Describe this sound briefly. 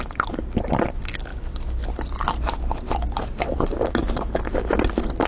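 Close-miked eating of a watermelon-look dessert with a green-striped shell and a red centre: bites and chewing, full of quick irregular small cracks and clicks.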